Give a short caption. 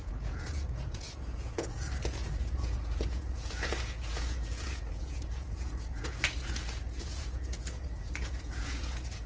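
Baking soda clumps being squeezed and crumbled between bare fingers: an irregular run of small crunches and crackles, with a steady low hum underneath.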